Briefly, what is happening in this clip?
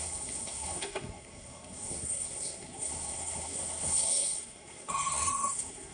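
Bobcat E50 mini excavator's diesel engine running.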